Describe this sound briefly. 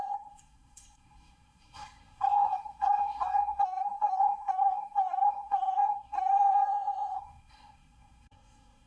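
Zebra doves (perkutut, Bangkok type) singing.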